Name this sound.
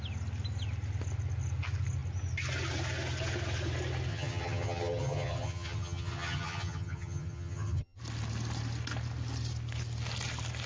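pouring water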